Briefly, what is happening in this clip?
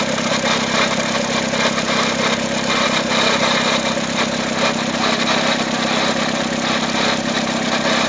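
Great Wall Florid's 1.5 VVT four-cylinder engine idling, with a steady fast rattle from the gearbox side. The mechanic puts the noise down to the clutch release bearing, the clutch disc springs, or a gearbox low on oil with its pinion grinding.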